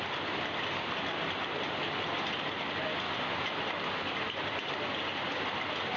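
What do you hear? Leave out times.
Heavy rain falling and pouring off the edge of a corrugated metal roof: a loud, dense, even hiss that does not let up.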